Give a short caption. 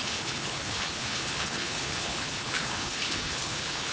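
Heavy rain falling steadily on a wet concrete surface, a dense, even hiss of drops splashing into shallow puddles.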